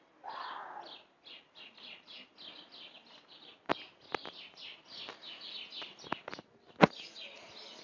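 Small birds chirping in a quick, steady stream of short high notes, a few a second. A few sharp clicks cut through, the loudest about six and a half seconds in.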